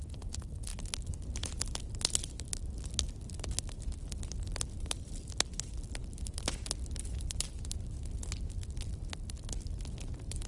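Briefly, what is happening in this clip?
Wood fire in a fireplace crackling: frequent irregular sharp pops and snaps over a steady low rumble.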